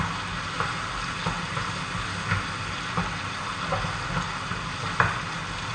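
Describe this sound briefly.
Prawns in a tomato sauce sizzling steadily in a frying pan on a gas hob, stirred with a wooden spatula that scrapes and taps lightly against the pan.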